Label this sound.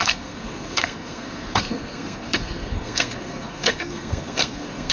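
hoe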